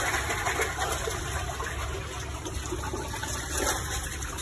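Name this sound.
water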